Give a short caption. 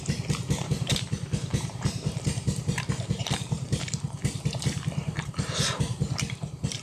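A small engine idling with a steady, fast-pulsing low throb. A few brief clicks and smacks from eating by hand sound over it.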